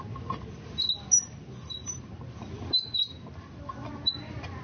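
Sharp metal-on-metal clinks, some with a brief high ring, about eight at uneven intervals, as a socket wrench is fitted and worked on the rusty casing bolts of a centrifugal water pump.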